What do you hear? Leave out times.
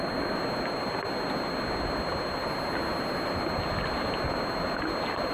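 Small waves lapping gently at a stony loch shore, with a faint steady hiss of wind.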